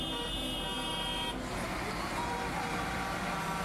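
A truck air horn sounds a steady tone and cuts off about one and a half seconds in. The running diesel engine of a Mercedes-Benz Axor tipper truck passing close by follows it.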